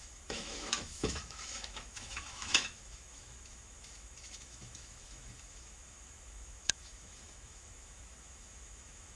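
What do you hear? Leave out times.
Small tools and objects handled on a workbench.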